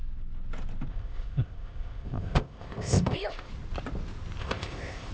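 Car cabin sound: a steady low rumble from a running car with scattered clicks, dropping away about two and a half seconds in.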